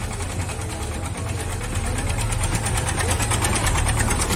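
Swaraj 722 Super tractor's diesel engine running with a fast, even knock, growing steadily louder as the tractor approaches.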